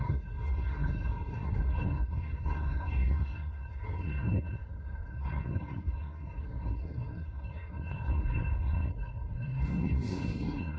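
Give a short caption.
Railroad crossing bells ringing steadily over the low running of a departing diesel freight train, its rear distributed-power locomotive a GE C44-9W, with scattered wheel clicks on the rails.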